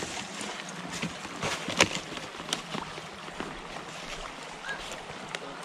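Footsteps crunching on snow-covered brush and a log over a running creek, with scattered twig snaps (the sharpest about two seconds in), against the steady rush of the creek water.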